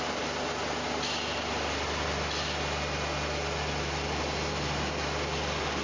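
Steady mechanical hum and whir of a machine running in the workshop, with two short hisses a little over a second apart near the start.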